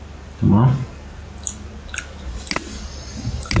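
Computer mouse clicking: a few single clicks, the sharpest two about a second apart near the end.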